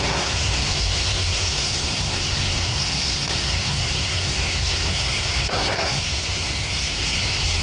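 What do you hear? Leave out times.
Lemongrass-coated pork cutlets sizzling steadily in hot oil in a metal wok.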